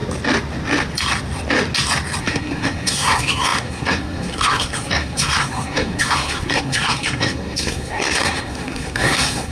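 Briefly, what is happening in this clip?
Close-miked crunching and chewing of a frozen ice slab: a dense run of sharp cracks and crackles as the ice is bitten and crushed between the teeth.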